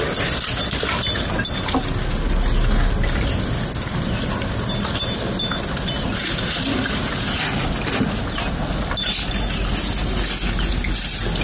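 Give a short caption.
Scattered clicks, taps and light metallic rattles from macaques climbing and gripping a barred metal window grille while they take grapes.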